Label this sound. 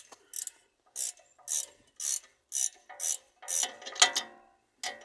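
ratchet wrench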